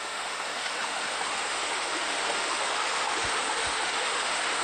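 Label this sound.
running water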